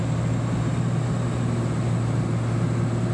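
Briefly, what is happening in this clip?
Columbia 350's six-cylinder Continental IO-550 piston engine and propeller droning steadily in flight, heard inside the cabin with a strong, constant low hum.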